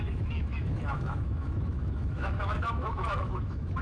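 A voice talking continuously over a loud, steady low rumble.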